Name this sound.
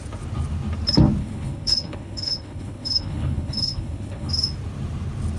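small animal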